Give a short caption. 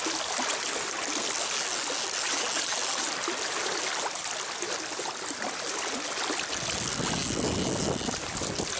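Steady rush of river water, an even hiss with no rhythm.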